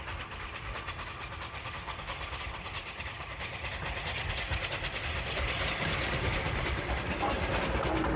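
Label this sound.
steam train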